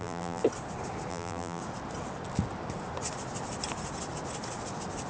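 Salt and pepper shakers being shaken: faint, rapid scratchy rattling that grows stronger from about three seconds in.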